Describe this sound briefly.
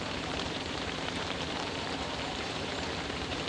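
Steady rain falling on the road and roadside vegetation, an even hiss that does not let up.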